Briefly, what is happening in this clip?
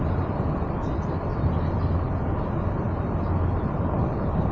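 Steady road rumble of a Wuling Hongguang minivan driving along a paved road, engine and tyre noise.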